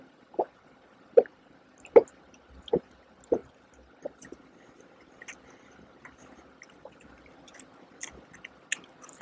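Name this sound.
eating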